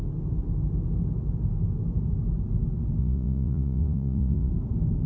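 Steady low rumble of road and engine noise heard from inside a moving car at speed.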